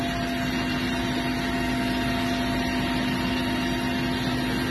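Steady engine drone of an aircraft in flight, heard from inside the passenger cabin: a few fixed hum tones over an even rushing noise.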